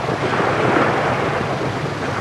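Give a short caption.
Wind buffeting the microphone over sea surf, with splashing from a person running into the sea and swimming.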